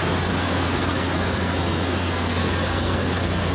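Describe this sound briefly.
Steady mechanical hum with a low drone and an even hiss, as of industrial machinery running.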